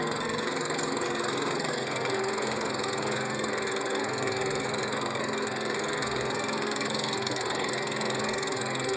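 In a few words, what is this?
tractor engine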